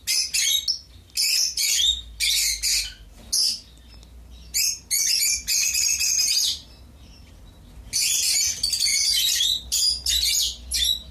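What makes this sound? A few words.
lovebird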